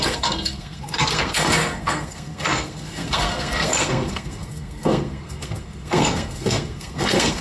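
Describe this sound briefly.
Pipe wrench gripping and turning threaded steel pipe on an old gas boiler: irregular metal clanks, knocks and scrapes.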